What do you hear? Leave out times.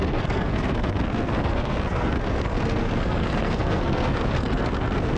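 Wind rushing over the microphone of a camera on a moving motorcycle, with the engine running underneath.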